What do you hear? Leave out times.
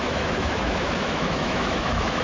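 Shallow rocky stream running over boulders: a steady rush of water.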